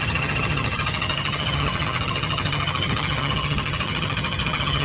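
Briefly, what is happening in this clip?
Swaraj 855 FE tractor's three-cylinder diesel engine running with a rapid, steady pulsing beat as the tractor creeps forward, with a thin, wavering high whine over it.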